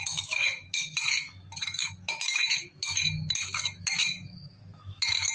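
Mustard oil poured from a plastic bottle into a non-stick frying pan of ground onion and seeds, heard as a quick run of sharp clinks and splashes, about two a second, with a short pause near the end.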